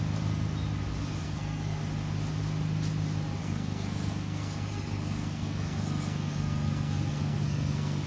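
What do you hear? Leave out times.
A steady low motor drone that rises and falls slightly in pitch, with a few faint ticks.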